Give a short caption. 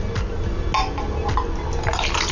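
Stainless steel pot clinking against metal as it is handled.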